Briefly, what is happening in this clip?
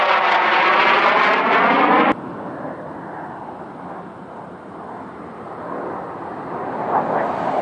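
Jet noise from F-16 fighters flying past low in a series of edited passes, with abrupt cuts between shots.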